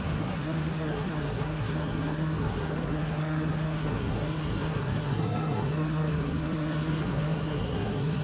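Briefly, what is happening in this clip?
Motorboat engine running with a steady low drone, a hum held on a few constant pitches.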